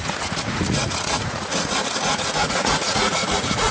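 Hand saw cutting through a hard construction-plywood offcut: repeated back-and-forth rasping strokes of the blade in the wood.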